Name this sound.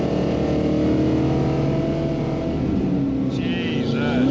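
car engine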